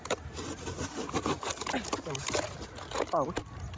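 A knife cutting through a cardboard box and its packing tape, with the flaps pulled open by hand: a run of irregular sharp scrapes and clicks. A few faint voices are heard over it.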